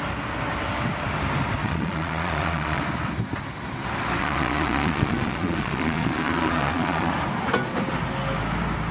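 Boeing 737-800's twin CFM56-7B turbofan engines running at take-off thrust as the jet rolls down the runway and lifts off. The engine noise is a steady rumble mixed with wind on the microphone.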